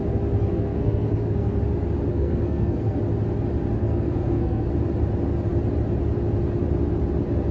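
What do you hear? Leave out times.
Claas Lexion 560 combine harvester running under load while harvesting soybeans, heard from inside the cab: a steady engine and threshing drone with a constant low hum that does not change.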